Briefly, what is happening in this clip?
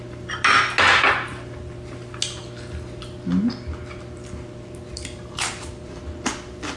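Metal spoon clinking and scraping against a ceramic bowl while eating, four loud clinks standing out among softer clicks.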